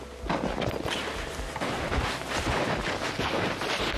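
Footsteps crunching in snow, an irregular run of short crunches with a louder one near the end.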